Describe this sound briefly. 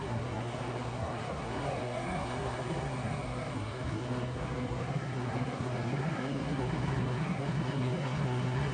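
Passenger trains rolling past on the rails.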